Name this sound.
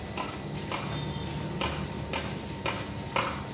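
ambience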